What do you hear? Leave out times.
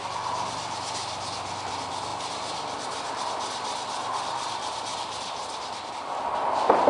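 Brown masking paper being handled and pressed onto a vehicle's bodywork, rustling and crinkling.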